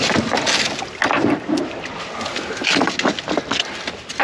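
Irregular clacks, knocks and scrapes of hard objects on rock, as a fitting is wedged between the stones of a riverbank stone packing; the sharpest knocks come just after a second in and again around three seconds in.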